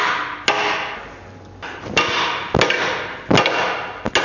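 Hammer blows on a laser-welded steel tab clamped to a steel welding table, in a destructive bend test of the weld. There are six strikes at uneven intervals, each ringing out afterwards, with a pause after the second.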